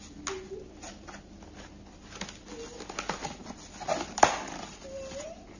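A cardboard McDonald's burger box being handled and opened: light scattered crinkles and taps, with one sharp snap about four and a half seconds in.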